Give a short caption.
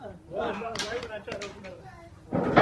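Loud wordless human vocal sounds.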